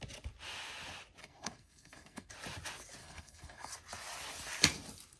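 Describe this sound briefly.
Paper and card sleeves of a vinyl LP rustling and sliding as the record is handled.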